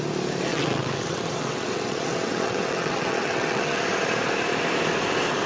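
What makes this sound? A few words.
traffic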